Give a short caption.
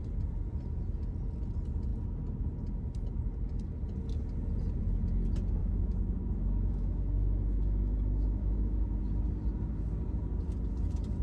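Car engine and road rumble while driving. The engine note slowly rises and falls.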